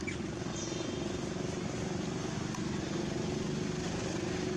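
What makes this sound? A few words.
engine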